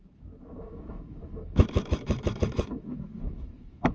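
Airsoft rifle firing a full-auto burst of about eight rapid shots in just over a second, followed near the end by a single sharp crack.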